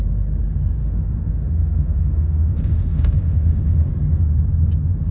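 Steady low rumble of a car driving, heard from inside the cabin: engine and road noise, with a few faint clicks about three seconds in and near the end.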